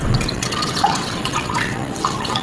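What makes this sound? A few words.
water dripping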